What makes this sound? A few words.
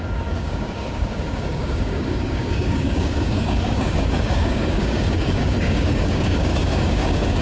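train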